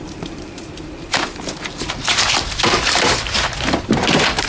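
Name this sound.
objects thrown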